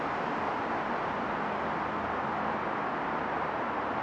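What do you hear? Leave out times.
Steady road noise of a car driving: an even rushing hiss that does not change.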